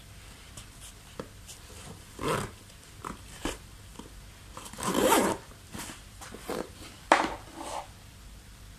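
Zipper on a black fabric tactical shoulder bag being pulled shut in several short rasping strokes, the longest and loudest about halfway through. The bag is also handled, with a few light knocks and rustles.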